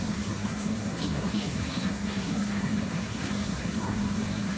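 Steady low hum with a faint even hiss beneath it and a few soft clicks.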